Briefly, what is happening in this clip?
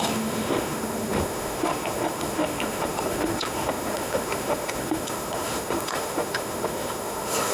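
Close-up mouth sounds of a person eating grilled chicken and rice by hand.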